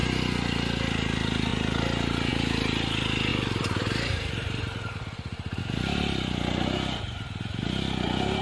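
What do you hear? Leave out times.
Jawa 42 motorcycle's single-cylinder engine pulling at low speed through deep mud ruts. The engine note rises and falls as the throttle is opened and closed, with a few brief dips as the rider eases off.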